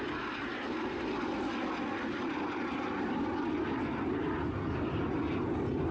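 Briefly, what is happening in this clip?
Eurofighter Typhoon FGR4 jet and a Spitfire fighter flying over together in formation, their engines heard as one loud, steady drone.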